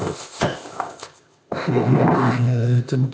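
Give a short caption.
Clear plastic bag crinkling and rustling as hands and a utensil work at food inside it, in a dense run of small crackles and taps.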